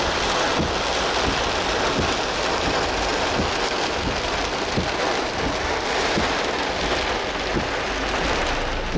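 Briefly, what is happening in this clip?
Heavy rain and strong wind of a severe thunderstorm: a loud, steady hiss of rain over a low rumble that comes and goes.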